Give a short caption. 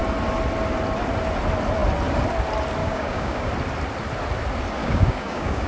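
Fast-flowing shallow river rushing over rocks, a steady wash of water noise, with wind buffeting the microphone. A faint steady tone comes and goes in the background.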